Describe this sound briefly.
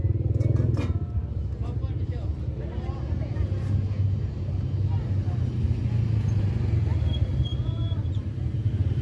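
A motor vehicle engine running steadily with a low hum, with indistinct voices over it.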